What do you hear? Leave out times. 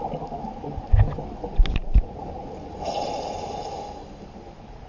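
Scuba diver breathing through a regulator underwater: a hiss on each inhale.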